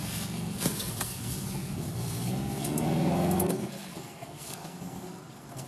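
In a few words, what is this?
vehicle engine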